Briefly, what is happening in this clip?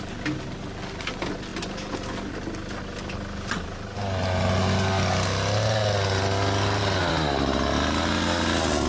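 An engine run hard.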